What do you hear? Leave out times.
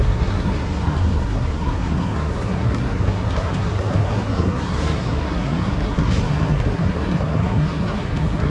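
Harbour ambience: a steady low engine drone from boats on the water, with wind on the microphone.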